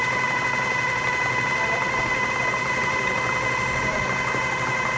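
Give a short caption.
Food processor motor running steadily on low, a constant whine, blending avocado pesto as olive oil is slowly drizzled in through the feed tube to emulsify it.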